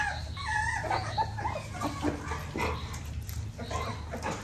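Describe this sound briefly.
Four-week-old XL pit bull puppies whimpering and squealing in many short, high, sliding cries, while one is held and given a dose of oral dewormer paste.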